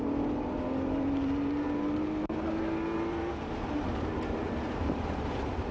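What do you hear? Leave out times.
BMW E36 M3's straight-six engine, heard from inside the cabin under hard track driving. It rises in pitch through the revs again and again, dropping back at each gear change.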